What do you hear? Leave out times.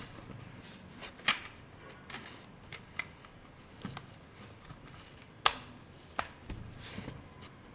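Close-miked handling of an Infinix Hot 50i smartphone as a clear plastic case is fitted onto it. There is a string of sharp clicks and snaps as the case is pressed on.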